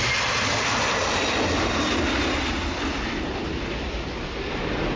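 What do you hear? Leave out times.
Delta Boeing 767-300ER's two jet engines at takeoff power as it lifts off and climbs away.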